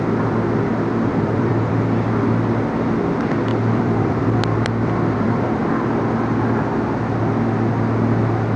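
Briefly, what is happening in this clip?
KRL Commuterline electric multiple-unit train at the platform, its electrical and air-conditioning equipment giving a steady low hum.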